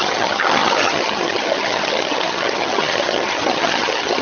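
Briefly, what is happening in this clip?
Shallow rocky stream running steadily over stones, with a few faint knocks.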